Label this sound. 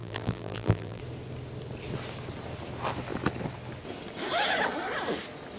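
zipper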